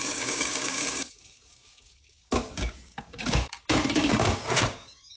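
Tap water running into a stainless steel bowl of dried lima beans in the sink, stopping about a second in. After a short silence, a run of sharp clicks and knocks follows.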